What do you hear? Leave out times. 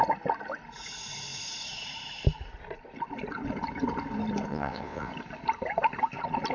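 Scuba diver breathing through a regulator underwater.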